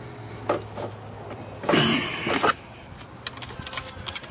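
Small clicks and light scraping of a hand tool working plastic parts around a coolant temperature sensor's retaining clip, the clicks coming thick and fast in the second half. A low steady hum runs through the first half, and there is a louder burst of noise about two seconds in.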